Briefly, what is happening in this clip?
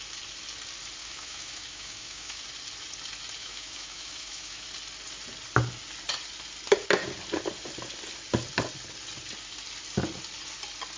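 Food sizzling in a frying pan, with a utensil knocking and scraping against the pan as it is stirred.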